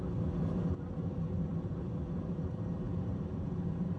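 Steady low drone of an aircraft engine, with a faint steady hum running through it; the level dips slightly about a second in.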